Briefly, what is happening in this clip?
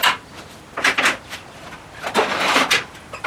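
Wooden flip-top tool cart being turned over by hand, bench grinder going under and belt/disc sander coming up: scattered knocks and clicks of the wooden top and tools shifting.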